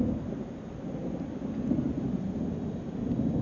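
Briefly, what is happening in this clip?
Loud thunder.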